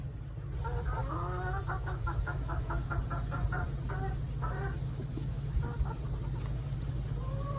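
Chickens clucking: a fast run of short clucks lasting about four seconds, then a single short call near the end, over a steady low rumble.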